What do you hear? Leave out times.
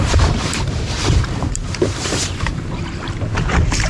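Small waves slapping against the hull of a bass boat on choppy water, with wind rumbling on the microphone; several sharper slaps stand out.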